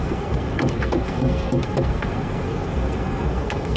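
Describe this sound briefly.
Steady low rumble of a car's cabin while driving.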